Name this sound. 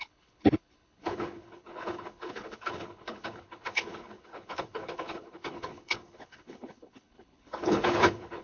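wire mesh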